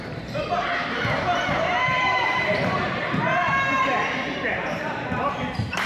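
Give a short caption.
Echoing gym sounds of a basketball game: a basketball bouncing on the hardwood court amid indistinct shouting and chatter from players, coaches and spectators.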